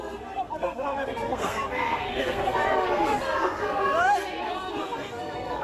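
A crowd of many people talking at once, their voices overlapping into an indistinct babble that grows louder towards the middle.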